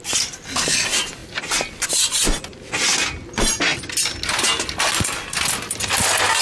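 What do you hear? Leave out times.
Metal weapons and armour dropped one after another onto a growing pile: a long, busy run of clanks, clinks and clatters.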